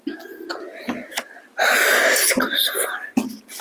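Whispered speech: a breathy, toneless whisper about two seconds in, the loudest sound here, between faint low sounds and a few short clicks.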